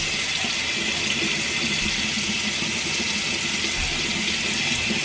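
Bathroom sink tap running steadily into the basin.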